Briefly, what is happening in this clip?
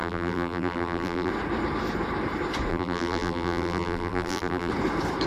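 Well-drilling rig's engine running steadily, with a few faint clicks over it.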